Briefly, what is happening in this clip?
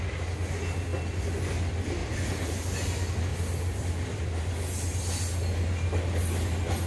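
Covered hopper cars of a freight train rolling steadily past: a continuous rumble of steel wheels on rail, with scattered sharp clacks as wheels cross rail joints.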